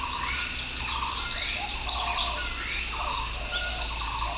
桃米巷, Puli Township - Birdsong
Birdsong, Chicken sounds
Nantou County, Puli Township, 桃米巷11號